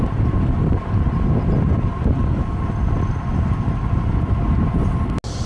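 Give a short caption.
Wind rushing over a moving bicycle-mounted camera's microphone while riding: a heavy, gusty low rumble.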